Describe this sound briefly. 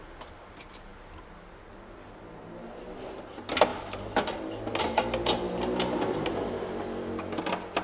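Metal wire rack of an air fryer oven clinking and clicking as pieces of pork belly are set on it and shifted.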